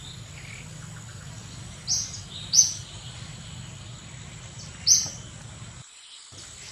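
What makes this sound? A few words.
bird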